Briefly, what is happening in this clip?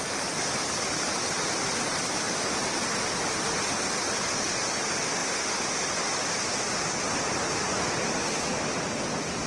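Sogi Falls running at heavy flow.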